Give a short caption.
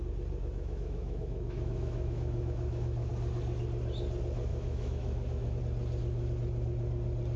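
Vintage harbour ferry's diesel engine idling steadily while moored at the pier before departure, a deep steady hum.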